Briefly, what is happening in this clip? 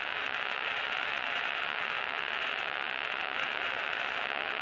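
Steady outdoor hiss on the nest camera's microphone.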